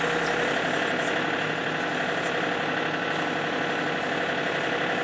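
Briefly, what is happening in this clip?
John Deere compact tractor's diesel engine running steadily while the backhoe boom is worked through its hydraulic control levers.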